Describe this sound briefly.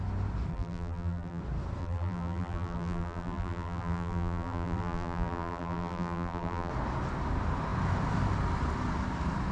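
Road traffic on a multi-lane city road: a steady rumble of cars passing, slowly growing louder.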